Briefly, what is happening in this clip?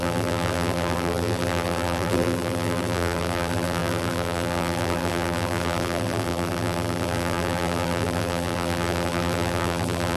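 Steady machinery hum and rushing noise from a running air–water two-phase flow loop, its pump and air supply feeding the horizontal pipe, with an occasional faint knock.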